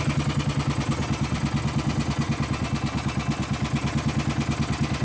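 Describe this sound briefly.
Outrigger boat's engine running steadily underway.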